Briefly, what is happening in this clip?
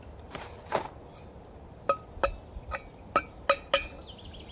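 Camp dishes and utensils being handled for a meal: a string of sharp clicks and knocks at irregular intervals, some with a short ring.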